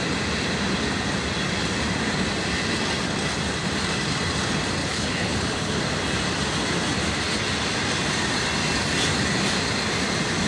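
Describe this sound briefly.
Freight train of flat wagons loaded with long steel rails rolling slowly past, a steady noise of wheels running over the track.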